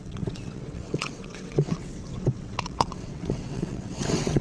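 Scattered light clicks and knocks as a small bass is unhooked and handled in the hand, with a short rush of noise near the end.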